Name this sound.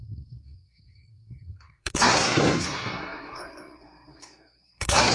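gunshot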